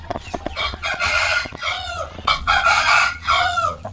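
Rooster crowing twice, each crow harsh and hoarse and ending in a curving note, the first about a second in and the second near three seconds.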